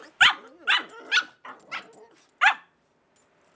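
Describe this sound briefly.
Two Cavalier King Charles Spaniel puppies vocalizing while play-fighting.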